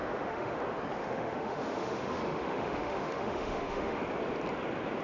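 Shallow river current rushing steadily over rocks.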